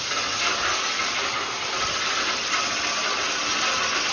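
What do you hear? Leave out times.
Straight stream of water from a garden hose spraying steadily into the coil fins of a central air conditioner's outdoor condenser unit, washing caked dirt out, a steady hiss.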